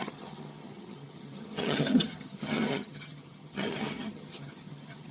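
A few short rubbing, rustling handling sounds, about four in all, over a faint steady hum.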